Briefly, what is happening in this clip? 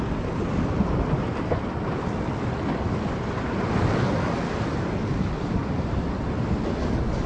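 Sea surf washing in, with wind buffeting the microphone; the noise swells and eases several times.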